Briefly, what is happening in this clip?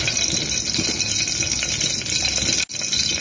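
Oil sizzling and frying in an aluminium pressure cooker, with a spatula stirring and scraping the pan.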